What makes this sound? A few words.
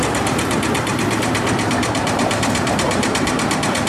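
crossing signal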